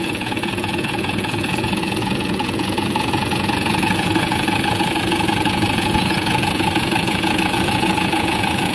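Live-steam engine of a 1:5 scale model steam lorry running under way in high gear: a fast, even mechanical beat with steady tones over it, getting a little louder about three and a half seconds in.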